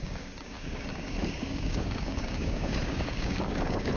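Wind buffeting a helmet or bike-mounted camera's microphone while riding a hardtail mountain bike down dirt singletrack, mixed with tyre rumble and small clicks and rattles from the bike over the rough trail. The rush grows louder about a second in as speed picks up.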